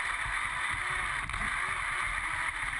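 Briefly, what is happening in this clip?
Radio-controlled speedboat running at speed, heard from a camera on its own deck: a steady rush of water and wind with a motor note that rises and falls as the throttle changes.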